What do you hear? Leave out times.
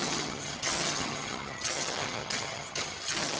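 Fireworks display.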